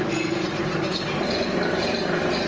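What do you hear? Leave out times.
Rubber mixing mill running with steel rollers working silicone rubber compound: a steady mechanical clatter and rattle of the drive and rollers. The noise changes abruptly a few times.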